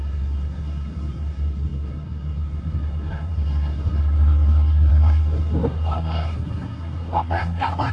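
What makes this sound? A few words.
car engine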